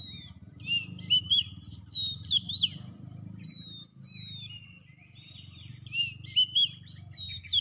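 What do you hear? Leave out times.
Oriental magpie-robin singing.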